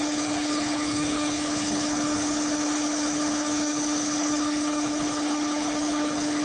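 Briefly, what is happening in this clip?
Raise3D FDM 3D printer running while printing PLA: a steady whir of its cooling fans and motors, with a constant humming tone.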